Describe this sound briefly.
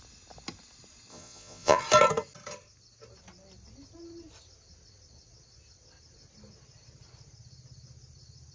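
Crickets chirping in a steady high trill over a low rumble.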